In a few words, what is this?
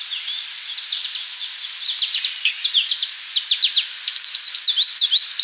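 songbird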